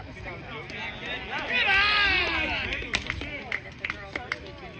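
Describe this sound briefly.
Overlapping voices of people around a baseball field, no clear words.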